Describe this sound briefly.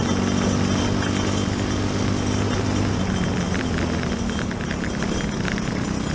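Onboard sound of a Briggs & Stratton LO206 kart engine, a four-stroke single, running at race speed. Its pitch drops as the kart slows for a corner and climbs again as it accelerates out.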